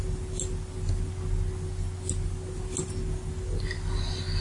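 Computer mouse clicking a handful of times, short sharp clicks spaced irregularly, over a faint steady electrical hum.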